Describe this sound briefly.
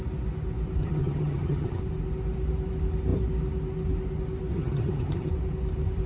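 Airbus A320-232 cabin noise on the ground before takeoff: a steady low rumble with a constant hum over it.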